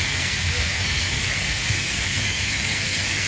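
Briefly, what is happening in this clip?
Steady outdoor background noise: an even hiss with a low steady hum underneath and faint distant voices. No bird calls.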